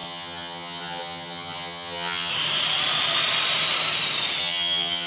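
Insects buzzing in a steady high hiss. About two seconds in, a louder buzzing call swells in; its pitch rises slightly and then falls, and it fades away near the end.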